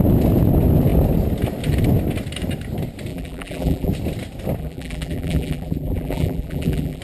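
Downhill mountain bike descending a rocky dirt trail at speed: a heavy low rumble of wind on the microphone over a rapid clatter of tyres, chain and suspension knocking over stones and roots. It is loudest for the first couple of seconds, then eases.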